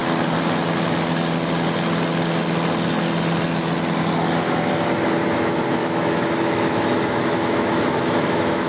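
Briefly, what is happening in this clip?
Cessna 172 piston engine and propeller running steadily in flight, heard as a loud drone inside the cabin.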